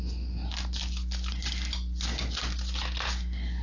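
A deck of tarot cards being shuffled by hand: a run of quick, irregular papery flicks and slaps of card stock, over a steady low hum.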